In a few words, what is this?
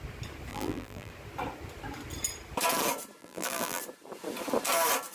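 cordless drill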